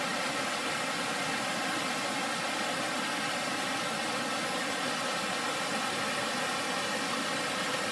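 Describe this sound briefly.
Steady rush of falling water from Purakaunui Falls, a three-tiered cascading waterfall.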